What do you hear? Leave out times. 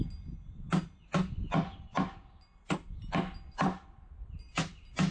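Hammer driving nails into a wooden beehive box.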